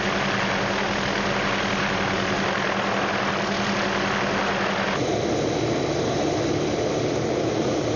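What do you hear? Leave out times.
Aircraft engine running steadily, heard from on board: a steady hum over a noisy rush.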